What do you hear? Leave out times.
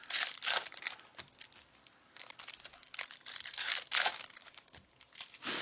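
Foil wrappers of Topps baseball card packs being torn open and crinkled by hand.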